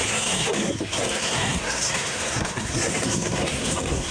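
Two radio-controlled monster trucks racing side by side: a rising motor whine near the start, and the trucks clattering as they bounce over ramps and plastic barrier blocks.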